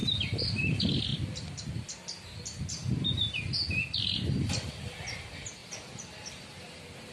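Caged Horsfield's bush lark (branjangan) chirping: two short bursts of quick high call notes, about a second in and again around three to four seconds in, over a low rumbling background.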